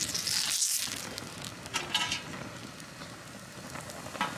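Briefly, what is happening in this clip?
Food sizzling in a hot pan, with a few sharp clicks of utensils on the pan.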